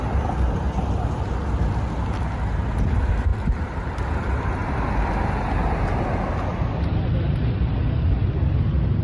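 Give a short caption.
Road traffic: steady noise of passing cars.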